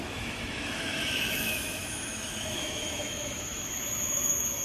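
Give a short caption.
SNCF TGV Duplex double-deck high-speed train pulling into the platform and passing close by as it slows to a stop.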